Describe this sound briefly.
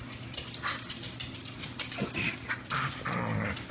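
Border collie panting while mouthing and chewing a braided rope toy, with scattered small clicks and scuffles.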